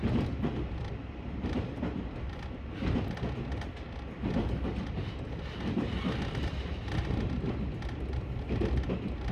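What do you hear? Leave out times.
Diesel railcar heard from inside the passenger cabin while running at speed: a steady low rumble of engine and wheels on rail, broken by frequent short knocks and clicks from the track.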